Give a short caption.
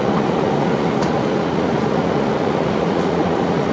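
Steady cabin noise inside a Boeing airliner descending on approach: an even rush of air and engine noise through the fuselage, with a faint steady hum under it.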